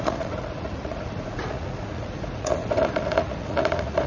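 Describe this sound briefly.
Contaminated fuel trickling in a thin stream from a neglected fuel filter housing into a plastic drain tray.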